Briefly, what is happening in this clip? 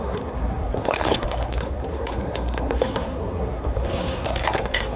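A bag crinkling in irregular bursts as it is handled.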